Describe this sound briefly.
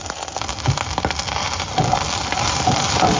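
Dried anchovies (dilis) frying in a pot: a steady sizzle with a few sharp clicks.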